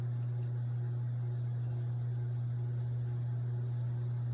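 A steady low hum, with a fainter, slightly pulsing tone above it.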